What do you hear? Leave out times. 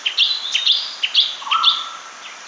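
Chestnut-fronted shrike-babbler calling.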